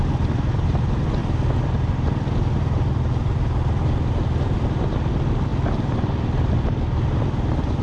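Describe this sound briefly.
Royal Enfield Classic's single-cylinder engine and exhaust running steadily at cruising speed, heard from a handlebar-mounted camera, with wind rush over the microphone.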